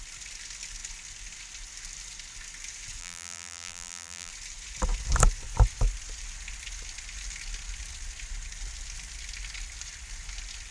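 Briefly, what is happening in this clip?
Steady hiss of heavy rain in a thunderstorm.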